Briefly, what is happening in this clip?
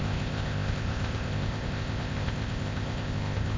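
Honda gas engine of a DeWalt pressure washer running steadily under load, driving a hydro-jetter hose that is clearing buildup from a kitchen drain line.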